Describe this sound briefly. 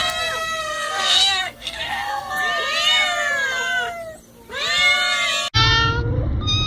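Several cats meowing over one another.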